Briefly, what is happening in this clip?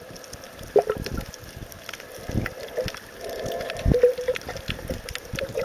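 Underwater water noise, with air bubbles bubbling and gurgling in swells and scattered sharp clicks and knocks.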